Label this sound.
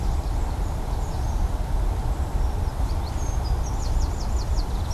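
bird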